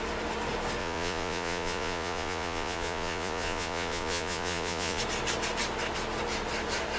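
Medium crescent stencil brush dry-rubbing paint onto the painted tray surface in quick repeated strokes. The strokes are clearest in the second half, over a steady low hum.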